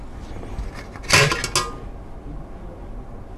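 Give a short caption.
Thin stainless-steel ash tray and stove parts being handled.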